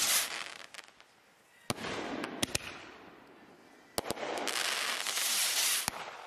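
Consumer aerial fireworks firing in sequence: a sharp bang roughly every two seconds, four in all, each followed by a loud hiss and crackle lasting a second or two.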